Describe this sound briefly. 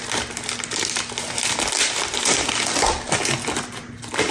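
Clear plastic packaging bag crinkling as it is handled and opened to take out a barrel sock, with irregular sharp crackles.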